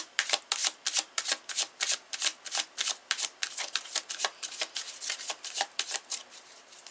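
A tarot deck being shuffled by hand, the cards slapping together in a quick, irregular run of sharp clicks, with a brief pause about six and a half seconds in.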